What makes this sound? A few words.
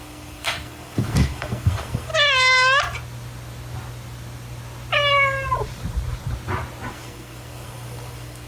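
cat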